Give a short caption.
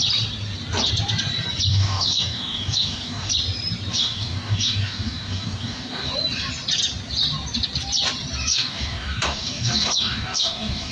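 Small birds chirping in the trees.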